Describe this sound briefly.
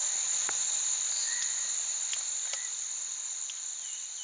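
Steady high-pitched insect chorus.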